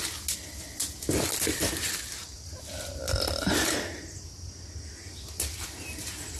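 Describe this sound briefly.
Dry leaves and twigs rustling and snapping underfoot and against the body while walking through brush.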